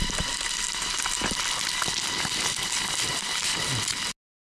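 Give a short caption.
Egg frying in oil in a small camping pan, a dense sizzle and crackle over a faint steady high hum.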